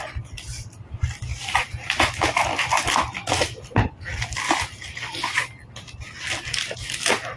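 Cardboard packaging being torn and crumpled open by hand, irregular rustling and crunching, with one sharp snap about three and a half seconds in.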